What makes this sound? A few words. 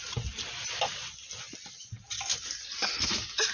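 handling noise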